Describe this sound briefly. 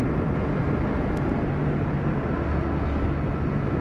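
Motorcycle engine running steadily at highway cruising speed under a constant rush of wind noise.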